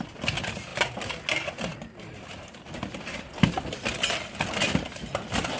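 Steel plate armor clanking and scraping as armored fighters grapple in a clinch, with irregular metallic knocks and clinks.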